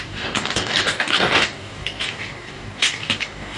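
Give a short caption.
Wrapping paper crinkling and rustling in short, irregular bursts as a gift is folded and wrapped by hand, with a few sharper snaps of clear tape pulled off a roll.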